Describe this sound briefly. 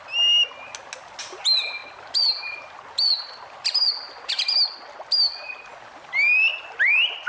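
White-rumped shama singing.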